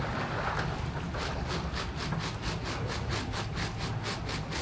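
Wire skimmer working through a large pan of frying tulumba dough, scraping and rattling in rapid, even strokes about five a second from a little over a second in, over a steady low hum.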